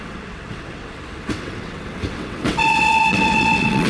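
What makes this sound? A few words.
train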